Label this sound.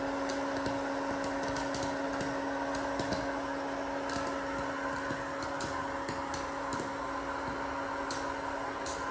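popcorn popping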